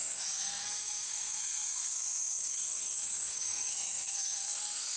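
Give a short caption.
Handheld angle grinder with an abrasive disc grinding the steel of a machete blade: a steady high whine with metal rasping against the disc, its pitch wavering up and down repeatedly.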